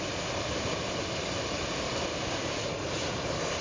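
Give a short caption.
Hot-air balloon's propane burner firing in one long, steady, loud blast, heating the envelope for takeoff.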